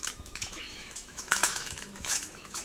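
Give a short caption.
French bulldog biting and chewing a raw cabbage leaf.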